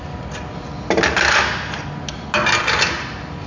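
Metal dynamics trolley handled on an aluminium track: two brief clattering, rubbing sounds, the first just over a second in and the second about two and a half seconds in, as the cart is set down and its wheels run along the track.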